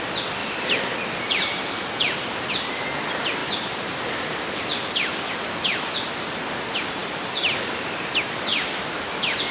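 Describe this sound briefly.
Birds calling in the bush before dawn.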